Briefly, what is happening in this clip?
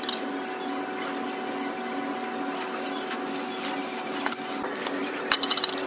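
Workshop machinery running with a steady hum, with sharp metal knocks.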